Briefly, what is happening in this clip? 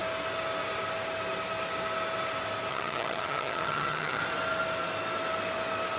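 Kärcher FC 5 hard-floor cleaner running as it is pushed over tiles: a steady motor whine over a rushing hiss, the higher note wavering slightly as the machine moves.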